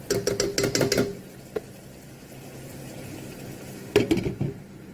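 A ladle clattering and scraping against a cooking pot while stirring a simmering sauce, with the liquid bubbling quietly in between. A glass lid clanks down onto the pot just after four seconds.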